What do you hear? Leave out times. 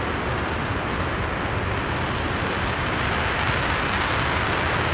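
RS-25 liquid-hydrogen/liquid-oxygen rocket engine firing steadily in a static hot-fire test: a dense, even rushing noise with gentle swells in level, and no breaks.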